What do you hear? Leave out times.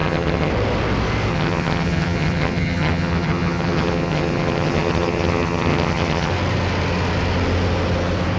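Diesel tractor engines running as a line of tractors drives past one after another, the sound swelling as each one comes close and easing between them.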